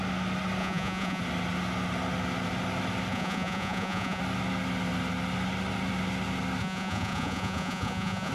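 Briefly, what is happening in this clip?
John Deere 7580 self-propelled forage harvester running steadily under load while chopping corn and blowing it into a silage truck alongside: a constant engine drone over a rushing noise, with the truck's engine mixed in.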